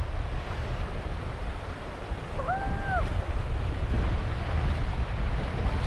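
Wind buffeting the microphone over the steady rush of river water. About three seconds in, a short held tone lasts a little over half a second.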